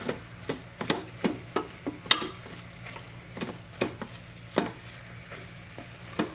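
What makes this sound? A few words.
stirring spoon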